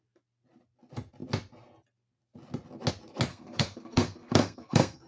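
Hammer blows driving a steel nail protector plate onto the wooden sill plate over a cable: two blows about a second in, then a steady run of about seven sharp blows, roughly two and a half a second.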